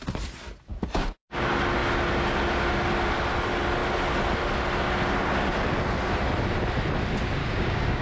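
A ute door being handled and pulled shut: a few knocks, then a slam just before one and a half seconds in. Then the steady, even rush of the ute driving along a dirt bush track, with a faint constant hum.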